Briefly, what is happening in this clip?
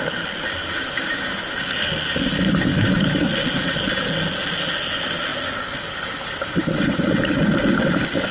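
Scuba diver breathing through a regulator underwater.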